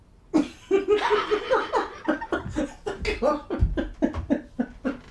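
A person laughing hard: a long run of short laughs that starts about half a second in and fades out toward the end.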